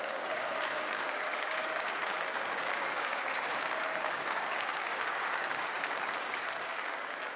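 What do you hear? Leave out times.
A large concert audience applauding loudly.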